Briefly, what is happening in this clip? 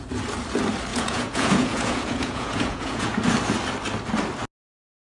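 Crumpled paper rustling and crinkling in a cardboard box as a dog noses and digs through it for hidden treats, with small irregular crackles and scuffs.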